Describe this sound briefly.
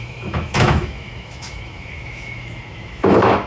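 Knocks and clunks of tools and parts being handled at a workbench.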